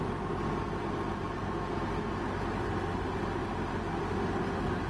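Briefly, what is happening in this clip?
Small diesel shunting locomotive running steadily as it travels slowly along the track, its engine close by, with wheels running on the rails.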